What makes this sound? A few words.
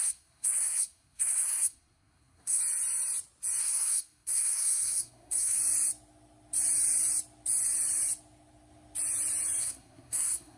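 spray gun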